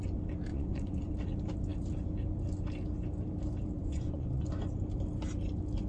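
Close-miked mouth sounds of someone eating fried chicken: chewing with scattered small wet clicks and smacks, over a steady low hum.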